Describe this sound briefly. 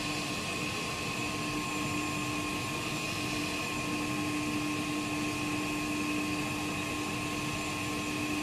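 YN1325 three-head pneumatic CNC router running: the electric spindles whine steadily over a constant machining noise as a bit routes a wood board.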